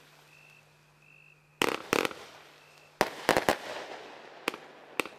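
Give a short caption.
Lesli 'Ivy' fireworks battery firing its tubes in sequence.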